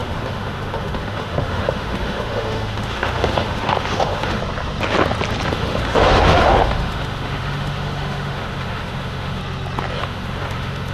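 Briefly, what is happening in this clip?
Nissan Patrol 4x4 engine running at low revs as it crawls over loose rock, with a gritty crunching from the stony ground under the tyres.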